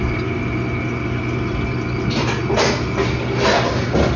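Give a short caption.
Steady hum of running reef aquarium equipment.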